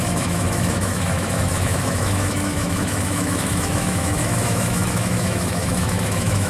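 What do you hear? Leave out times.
Engine of a 1970 Plymouth Cuda pro street car idling steadily and loudly, with no revving.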